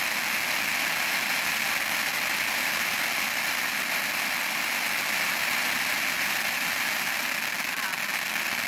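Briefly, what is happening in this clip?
Ground fireworks fountain spraying sparks with a steady, loud hiss.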